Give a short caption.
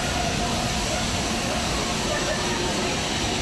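Steam locomotive (LMS Stanier Black 5 4-6-0) letting off steam in a loud, steady hiss with no exhaust beats.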